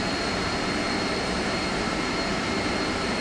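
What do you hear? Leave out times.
Steady machinery noise of an air-conditioning chiller plant room, pumps and plant running: a continuous hum and hiss with a faint steady high whine.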